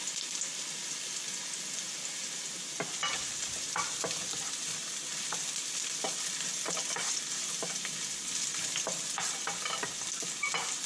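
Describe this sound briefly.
Sliced onions sizzling in hot oil in a nonstick wok, with a steady frying hiss.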